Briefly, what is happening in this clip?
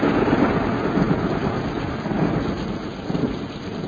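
Dense rumbling noise with a rain-like hiss.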